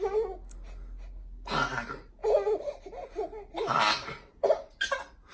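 Short bursts of laughter and breathy, cough-like playful vocal sounds from a woman playing face to face with a baby, several in a row with the loudest about three and a half seconds in.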